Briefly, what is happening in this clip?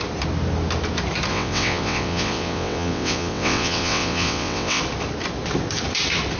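LEGO Technic pieces and a 3D-printed plastic part being handled and pressed into place: irregular small plastic clicks and taps, with a few sharper, louder snaps.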